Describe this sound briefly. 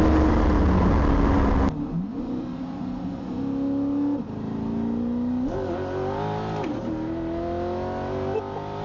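Lingenfelter twin-turbo 427 LT2 V8 in a C8 Corvette under hard acceleration, heard from inside the cabin: the engine note climbs in pitch and snaps down at each quick upshift, several times in a row.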